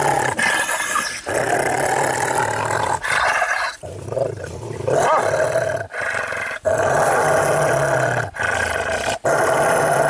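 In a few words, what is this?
dog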